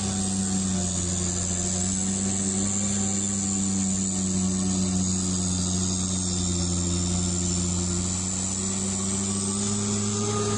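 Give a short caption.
Snowblower running under load: a loud, steady engine and fan drone with a constant hiss as snow is thrown out of the chute.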